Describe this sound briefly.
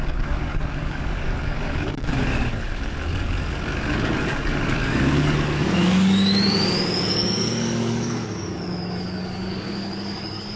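Duramax LLY 6.6-litre V8 turbodiesel with a 64 mm turbo and 3-inch downpipe, in a GMC Sierra driving by on several passes: a loud, high turbo whistle rises and falls with the throttle over the diesel's hum.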